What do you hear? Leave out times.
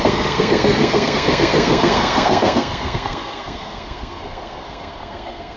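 WAP-4 electric locomotive sounding its horn in three blasts, the last and longest dropping in pitch as the engine passes at speed.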